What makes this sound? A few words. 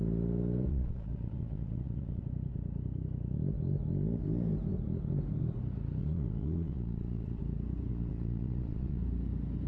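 motorcycle engine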